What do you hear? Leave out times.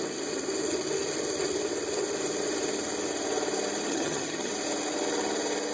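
Handheld power drill spinning a 5/8-inch diamond hole saw at high speed.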